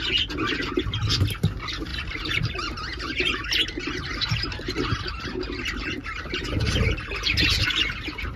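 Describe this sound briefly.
A flock of budgerigars chattering.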